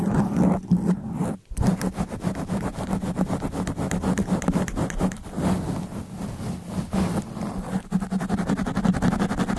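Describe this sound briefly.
Long fingernails scratching fast and hard over the sponge foam cover of a condenser microphone, right on the capsule: a dense, continuous rustling scrape with a heavy low rumble.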